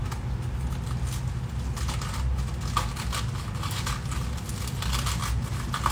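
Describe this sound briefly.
Crisp iceberg lettuce leaves being pulled and torn apart by gloved hands.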